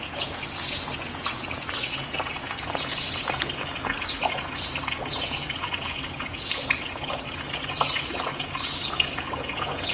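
Water trickling and splashing steadily, with a few sharp ticks now and then.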